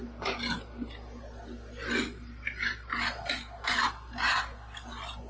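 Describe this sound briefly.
Metal spatulas scraping and tapping on the frozen steel plate of a rolled-ice-cream pan as a crunchy snack-flecked ice cream base is spread and smoothed into a thin sheet.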